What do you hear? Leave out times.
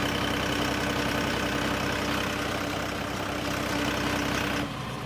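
Tractor engine running steadily while the tractor drives along.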